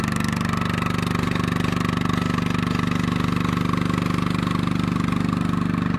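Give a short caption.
Single-cylinder diesel engine of a two-wheel walking tractor running steadily and knocking under load as it hauls a trailer through mud.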